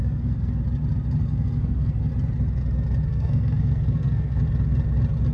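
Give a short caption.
Twin-turbo LS V8 in a Chevy II Nova drag car idling steadily, its low, even exhaust note loud throughout, with a faint wavering whine above it.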